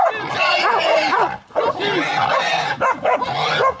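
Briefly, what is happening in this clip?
Feral pig squealing loudly and over and over as hunting dogs hold it, in repeated cries with short breaks between them.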